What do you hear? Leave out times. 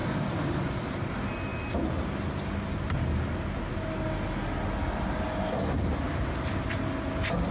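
CNC hydraulic press brake running.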